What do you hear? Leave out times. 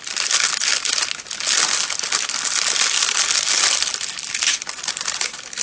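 Clear plastic packaging crinkling and rustling as hands open a bag of diamond painting drills and pull apart the small resealable bags inside.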